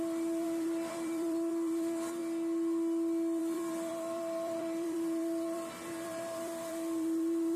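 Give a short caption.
A row of electric motor-driven centrifugal water pumps running: a steady hum with one strong tone and fainter higher tones over a constant hiss.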